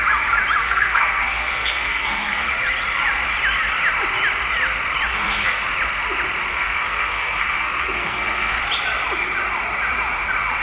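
Ambient chorus of wild animal calls: many overlapping short chirps, several a second, most sweeping quickly down in pitch, over a steady high drone.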